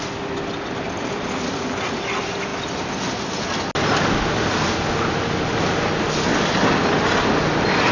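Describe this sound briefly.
Hitachi Zaxis 490 excavator working on tunnel demolition: the diesel engine running under load with a steady hydraulic whine.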